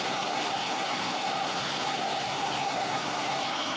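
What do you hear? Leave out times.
Steady, even rushing of a large drum cooling fan blowing air at the front of a car on a chassis dynamometer.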